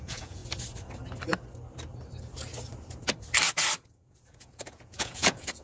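Cordless drill driving screws through the cover plate into the banner frame's base plate, in several short bursts over a steady low hum, the loudest about 3.5 seconds in. Each screw clamps the plates together and pulls the vinyl banner tighter.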